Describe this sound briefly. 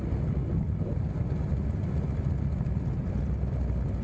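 Several motorcycles running at low speed in a slow, tightly packed line of bikes, making a steady low engine sound, heard from one of the moving motorcycles.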